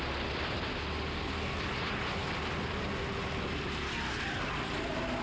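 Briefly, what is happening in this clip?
Honda GX270 single-cylinder four-stroke engine of a racing kart running hard, heard close up from the kart itself. Its pitch dips and climbs again a few times as the kart slows for corners and accelerates out of them.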